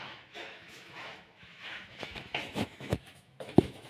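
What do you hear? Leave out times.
Irregular knocks, bumps and rustles of handling, with a few sharp clicks, as the phone is moved over and behind a washing machine. There is no steady motor or water sound.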